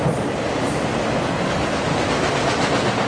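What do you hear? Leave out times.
Enclosed autorack freight cars rolling past close by: a loud, steady rumble of steel wheels on rail.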